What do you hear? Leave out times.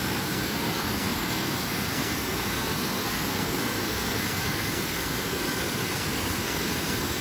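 Turbulent mountain river rushing over boulders and down small cascades of white water, a steady, unbroken rush of water.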